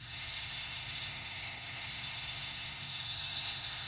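Opened Mallory 1701 mechanical vibrator (DC-DC switching vibrator) powered on about a quarter second in, its reed oscillating and its contacts buzzing steadily on only 5 volts.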